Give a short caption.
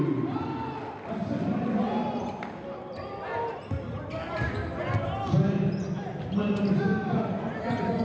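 Live basketball game sound in a gym: the ball bouncing on the hardwood court amid shouting voices of players and spectators, echoing through the large hall.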